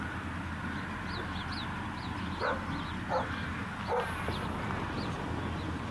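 A dog barking three times in the distance, short barks spaced well under a second apart, over a steady low rumble from the approaching diesel locomotives, with faint small-bird chirps.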